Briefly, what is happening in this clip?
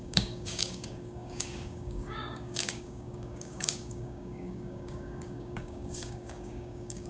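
Diamond-painting drill pen and multi-placer tray pressing resin drills onto the canvas: scattered small clicks and ticks at an uneven pace, over a steady low hum.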